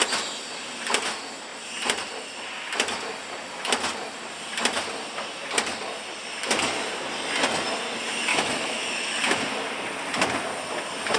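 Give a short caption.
Vacuum forming line for plastic food containers running.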